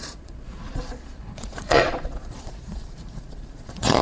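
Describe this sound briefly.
Tarot cards being drawn and laid on a table.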